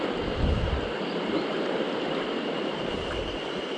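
Mountain stream flowing with a steady rushing sound, and a short low bump on the microphone about half a second in.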